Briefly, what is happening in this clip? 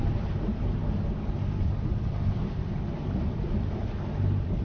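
Sailboat's inboard engine running steadily, heard up close in the engine compartment.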